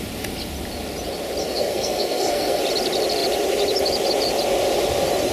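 Distant VT614 diesel multiple unit approaching, a low rumble that grows louder from about two seconds in, with birds chirping over it.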